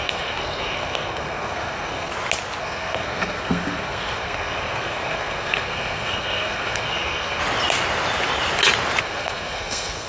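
Wood fire burning in a small wood-burning camp stove: a steady low hiss with a few sharp crackling pops at irregular intervals.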